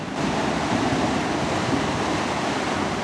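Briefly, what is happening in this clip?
Steady rushing of wind and sea water, with wind buffeting the microphone.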